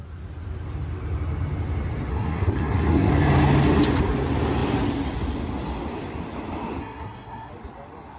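A freight train hauled by the GEA-class diesel locomotive 4534 passing through a station. Its deep rumble builds to its loudest about two and a half to three and a half seconds in as the locomotive goes by, then the rumble of the rolling wagons fades away.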